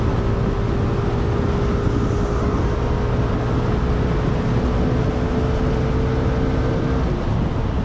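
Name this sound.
scooter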